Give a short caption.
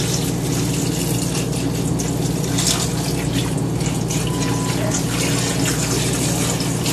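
Water pouring in a thin steady stream from a saucepan into a roasting dish of lamb leg and vegetables, over a steady low hum.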